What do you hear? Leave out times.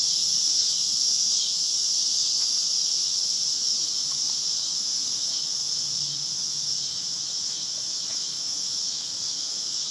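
Unbroken, high-pitched chorus of summer insects, running steadily.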